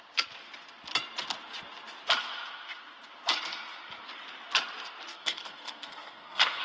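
Badminton rally: the shuttlecock is struck back and forth by racquets, sharp hits about once a second over a steady background of arena noise.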